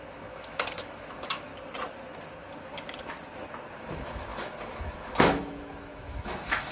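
Handling noises of a microwave oven's door and its protective tape being pulled off: scattered clicks, rustles and knocks. The loudest knock comes about five seconds in, and two more come near the end.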